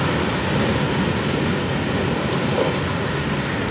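Loaded open hopper cars of a Florida East Coast Railway freight train rolling past, a steady rumble of wheels on rail that eases off slightly toward the end as the last car clears.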